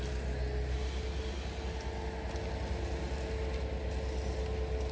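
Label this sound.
engine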